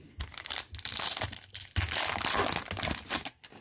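Wrapper of a 2019 Panini Rookies & Stars football card pack being torn open and crinkled. It is a run of crackling rustles lasting about three seconds, loudest in the middle.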